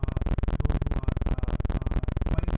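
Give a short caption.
Loud, steady harsh noise filling the whole sound track with no pauses: garbled, distorted audio in which no words can be made out.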